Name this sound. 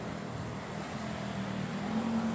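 vehicle engine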